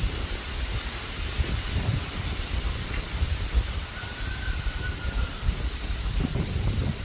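Wind buffeting the phone's microphone: an irregular, gusty low rumble.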